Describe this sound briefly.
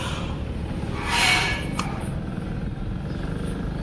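Motorcycle engine running with steady road and wind noise while riding.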